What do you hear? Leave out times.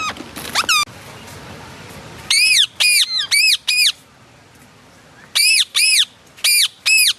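Indian ringneck parakeets calling.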